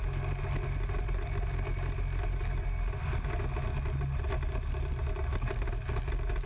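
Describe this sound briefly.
ATV engine running steadily while riding a dirt trail, heard from a camera mounted on the machine, with a heavy low rumble and no break.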